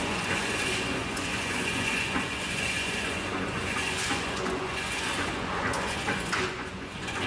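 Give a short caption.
Small electric drum concrete mixer running with its drum tipped, stiff fresh concrete tumbling and rattling out of the drum into a metal tray over a steady motor hum. The mix is a near-zero-slump, low-water batch.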